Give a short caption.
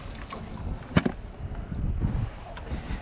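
Hand reaching into an aerated bait box of live shrimp: quick clicks and small splashes of water and handling.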